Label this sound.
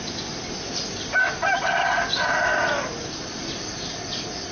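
alarm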